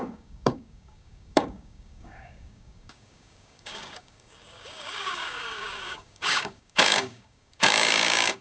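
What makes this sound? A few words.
hammer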